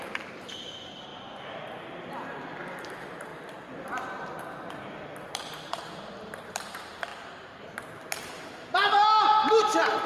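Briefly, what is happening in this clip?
Table tennis balls clicking on tables and bats in scattered single ticks, with voices in the hall.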